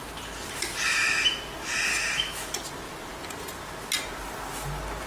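Small neodymium disc magnets clicking sharply a few times as they are set onto a balloon diaphragm stretched over a tin can, with two short spells of rubbing and handling noise from the can and balloon.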